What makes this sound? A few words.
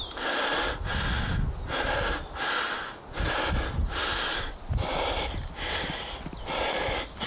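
breathing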